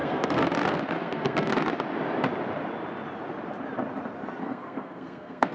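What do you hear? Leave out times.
Fireworks display: a dense barrage of aerial shells bursting in rapid bangs and crackling.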